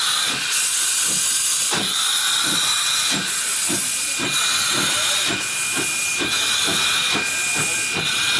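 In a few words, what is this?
steam locomotive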